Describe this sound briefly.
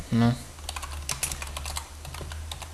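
Computer keyboard typing.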